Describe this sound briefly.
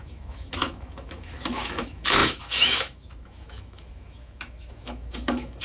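Cordless power tool spinning a socket on the front axle nut of a Suzuki Address 125 scooter to loosen it for wheel removal. It runs in several short bursts.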